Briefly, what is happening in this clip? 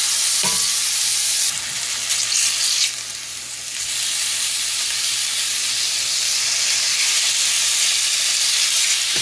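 Hash browns frying in a skillet.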